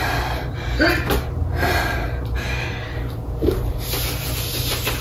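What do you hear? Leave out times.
A woman breathing hard in repeated heavy breaths while exerting through a burpee set.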